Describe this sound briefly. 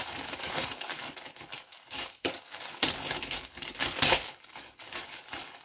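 Clear plastic packaging crinkling and rustling as hands pick at it and pull it open around a boxed model horse. There is a run of uneven crackles.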